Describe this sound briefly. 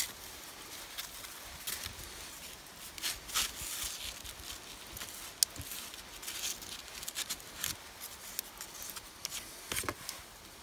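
A wooden butter knife scraping soft spread onto flatbread, in a series of brief, faint scrapes with a few light clicks as the bread and knife are handled.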